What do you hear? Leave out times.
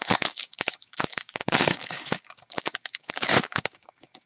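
The wrapper of a 2014 Topps Gypsy Queen baseball card pack is torn open and crinkled in the hands.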